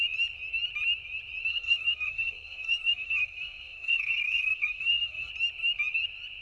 Roadside recording of spring peepers in ditch beside the road. Night recording less than 1hr after sunset. At 00:42 sec coyotes can be heard in the distance. No post processing.
ON, Canada, 25 April 2019